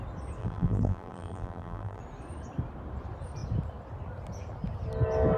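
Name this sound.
train horn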